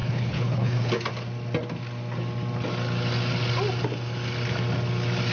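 Electric pasteles machine running with a steady motor hum, with irregular crunching and scraping as produce is pushed against its grater.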